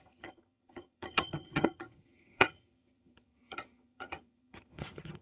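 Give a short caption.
Irregular metallic clicks and knocks as the top plate and brass gearing of a lighthouse lens drive clock movement are handled and fitted together.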